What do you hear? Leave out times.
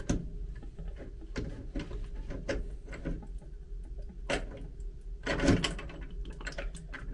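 Hand repair work on metal fittings: scattered clicks, taps and clanks.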